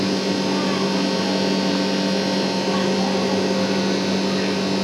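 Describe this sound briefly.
Steady electrical hum, a low buzzing tone with several overtones, unchanging throughout.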